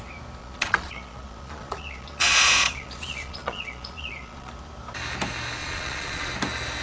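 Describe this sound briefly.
Cordless drill driving screws into a wooden frame.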